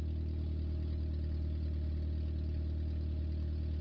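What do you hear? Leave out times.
1994 Nissan Sentra's GA16DE 1.6-litre four-cylinder engine idling steadily with no exhaust fitted: open manifold, running straight out of the header with no muffler or resonator.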